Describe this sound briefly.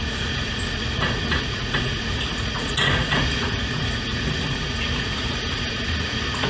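Metal tongs scraping and clacking against a cast iron pan as steak and pepper fajita filling is scooped out.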